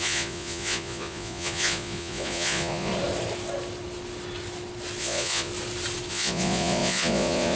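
Dry tulip poplar bark fibers being pulled apart and rubbed between the hands, giving soft, scattered crackling rustles a few times a second at irregular spacing. A faint steady hum runs underneath.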